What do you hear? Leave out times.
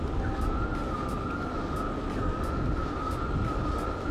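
Wind rushing over the microphone while cycling along a street.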